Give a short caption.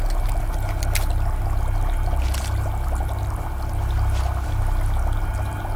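Water boiling in a saucepan, a steady bubbling.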